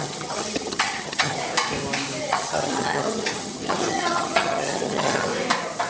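Kitchen sounds: a steady sizzling hiss with frequent light clicks and taps, as chopsticks place vegetables into a ceramic rice bowl.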